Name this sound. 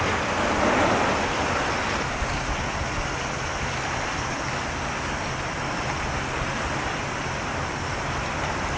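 wind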